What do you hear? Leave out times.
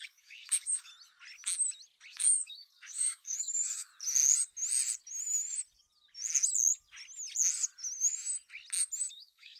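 Common starling singing: a rapid jumble of sharp clicks, rattles and high whistled notes that slur up and down.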